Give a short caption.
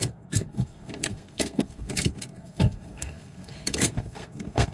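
Adjustable wrench working a chrome angle stop valve as it is tightened onto the supply pipe.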